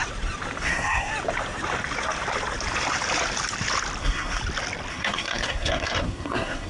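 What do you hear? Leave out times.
A hooked musky thrashing and splashing at the surface beside a fishing boat.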